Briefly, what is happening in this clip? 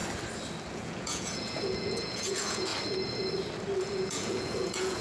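Steel spoon stirring a thick mix of vegetables and coconut paste in a pan, with short scrapes and clinks of metal on the pan several times.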